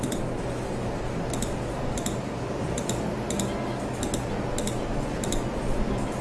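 Computer mouse button clicking, about a dozen sharp clicks, some in quick pairs, as sketch lines are picked one after another, over a steady low hum.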